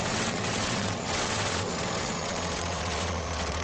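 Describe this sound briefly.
Tatra 815 trial truck's diesel engine working hard as the truck climbs a steep, muddy slope. It gets louder and harsher.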